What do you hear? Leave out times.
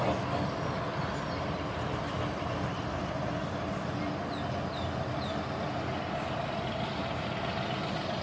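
Steady drone of vehicle engines and traffic.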